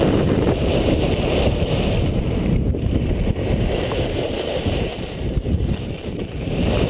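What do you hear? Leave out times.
Wind rushing over a helmet-mounted camera's microphone as a skier descends at speed.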